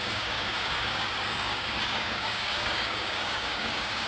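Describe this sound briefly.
Freight train's hopper cars rolling past: a steady rumble and rattle of steel wheels on rail.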